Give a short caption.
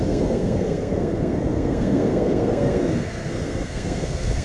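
Wind buffeting an action camera's microphone: a steady low rumble.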